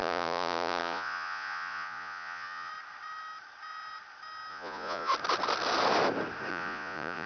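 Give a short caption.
A paragliding variometer beeping in short, repeated tones, its climb tone telling the pilot the glider is rising.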